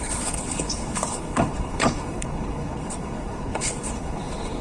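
Two sharp knocks about a second and a half and two seconds in, with a few fainter clicks later, from handling a Craftsman cordless reciprocating saw as it is brought up to pallet boards; the saw is not running.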